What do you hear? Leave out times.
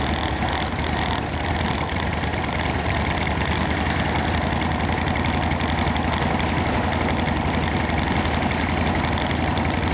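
Motorcycle engine running on the road under a steady rush of noise.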